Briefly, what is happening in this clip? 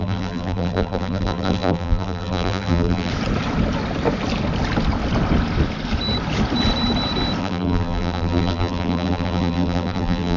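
Kayak moving out on a lake.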